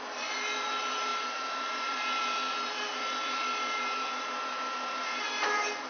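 Thickness planer cutting a board. Starting about half a second in, the steady running hum rises into a louder, high-pitched cutting whine with many steady tones. It holds for about five seconds, then the board exits near the end and the machine drops back to running free.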